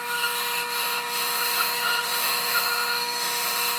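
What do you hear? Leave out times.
Wood lathe running while a skew chisel cuts a spinning black locust pen blank: a steady machine hum with continuous rough scraping from the cut. The wood is hard and comes off in small shavings.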